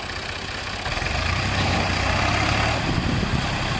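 Fiat 480 tractor's three-cylinder diesel engine running steadily while driving a wheat thresher, the combined machinery noise getting louder about a second in.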